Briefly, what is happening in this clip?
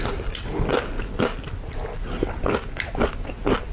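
Close-miked crunching and chewing of crispy pork belly crackling.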